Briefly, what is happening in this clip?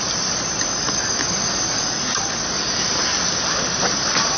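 Insects buzzing in a steady, high, even chorus, with scattered sharp clicks over it.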